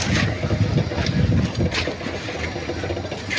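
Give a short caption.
Hoes scraping and spreading wet concrete over the steel reinforcement of a roof slab, with a few sharp metal clicks, over a steady engine running.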